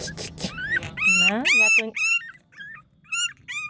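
Yorkshire terrier puppy whimpering in a series of short, high-pitched whines while its muzzle is held open to show its teeth, protesting the handling.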